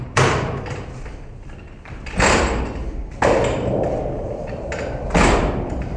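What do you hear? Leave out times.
Hands and forearms striking the wooden arms and trunk of a Wing Tsun wooden dummy (mook yan jong): a run of sharp wooden knocks at an uneven pace, each ringing briefly.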